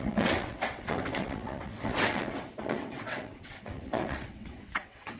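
Corrugated zinc roofing sheet wobbling and rattling as it is lifted and handled, with several louder metallic scrapes and clatters about a second apart.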